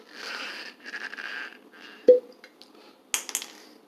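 A glass wine bottle being uncorked: rough rubbing and scraping as the cork is worked out of the neck, then one sharp pop a little past two seconds in, followed by a few light clicks.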